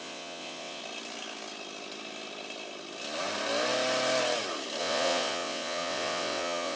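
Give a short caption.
Chainsaw cutting up in a tree, its engine revving up and down in repeated bursts so the pitch rises and falls.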